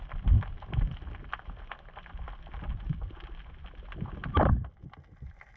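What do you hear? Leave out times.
Muffled underwater sound through a diving camera: low water rumble.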